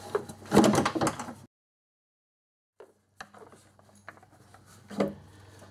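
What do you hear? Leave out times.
Plastic air box and intake duct parts being worked loose and handled.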